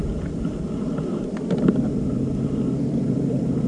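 A small boat's motor running with a steady low hum, with a few light clicks, one sharper click near the end.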